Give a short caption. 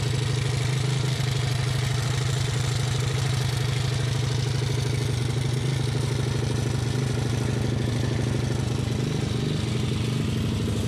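Small four-stroke engine of a motorized beer-crate kart idling steadily on a stand, being run to warm the oil for an oil change after a head gasket replacement.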